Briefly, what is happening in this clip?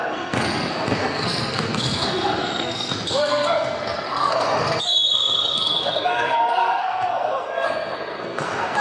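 Indoor basketball game: voices calling out over a basketball bouncing on the hardwood court, echoing in the hall.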